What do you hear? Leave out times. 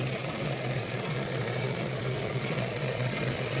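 A running motor's steady, unchanging low hum.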